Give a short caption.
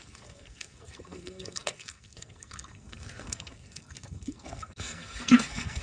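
Muddy water splashing and trickling as fish thrash and slide around a shallow pit below a row of pipe mouths, with water dribbling from the pipes.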